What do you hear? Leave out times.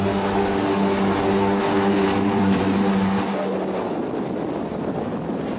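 Jet ski engine running at a steady pitch as the watercraft speeds past.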